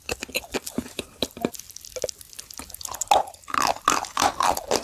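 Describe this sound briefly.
Pieces of dry Turkestan clay coated in clay paste bitten and chewed close to the microphone: sharp crunches and crackles, loudest in three bursts of biting, with quieter chewing between them.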